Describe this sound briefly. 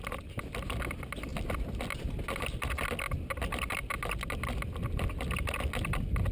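Downhill mountain bike running fast over a rough dirt singletrack: tyres on loose dirt, with constant rattling and clattering over bumps and roots, and wind buffeting the camera's microphone in low rumbling surges.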